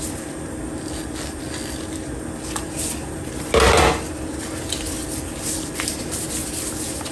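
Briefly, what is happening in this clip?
Gloved hands rubbing and turning raw chicken pieces with cut limes in a plastic bowl: soft, wet handling sounds and light clicks as the meat is cleaned with lime.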